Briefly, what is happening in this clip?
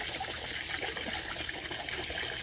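Many garden birds chirping and twittering together in a dense chorus.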